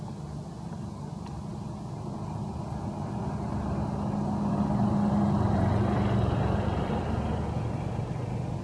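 A motor vehicle running, a low hum that grows louder to a peak a little past the middle and then fades as it passes by.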